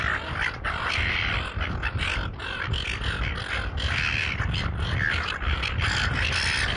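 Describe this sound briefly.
A flock of seagulls squawking and crying over one another, with wind rumbling on the microphone.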